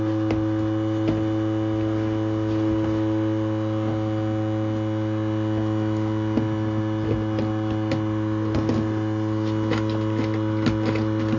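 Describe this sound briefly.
Small ultrasonic cleaner running with coins in its water-filled tank: a steady buzzing hum made of several even tones.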